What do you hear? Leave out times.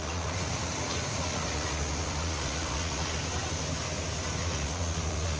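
Massey Ferguson 260 tractor's diesel engine running steadily under load, driving a PTO-powered maize sheller, with the sheller's continuous rattling and hiss as ear corn is fed through it.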